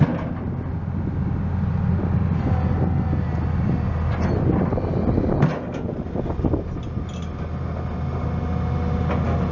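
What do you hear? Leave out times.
Cummins 8.3-litre six-cylinder diesel of a 1994 Hyundai Robex 290LC excavator running steadily while the boom, arm and bucket are worked hydraulically. The engine note shifts in pitch a few times as the hydraulics load it, with short bursts of hiss and occasional knocks.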